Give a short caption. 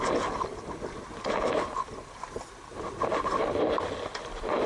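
Irregular knocks, scrapes and small rattles of fishing gear being handled aboard a small boat while a baited line is rigged and let down, coming in busier clusters with pauses between.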